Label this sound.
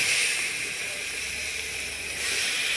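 frying food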